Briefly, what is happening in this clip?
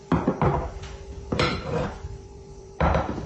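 Ceramic dishes knocking and clinking as plates of chopped vegetables are picked up off the counter: about eight sharp, irregularly spaced knocks, several with a brief ringing clink.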